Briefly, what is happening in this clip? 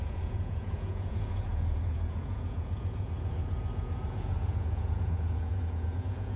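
Freightliner Coronado semi truck's diesel engine running at low revs, heard inside the cab as a steady deep rumble while the truck rolls along slowly; the engine note swells a little a few times.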